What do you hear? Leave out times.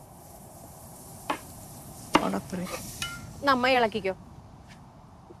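Sliced onions sizzling in oil in a metal pan, stirred and scraped with a wooden spatula.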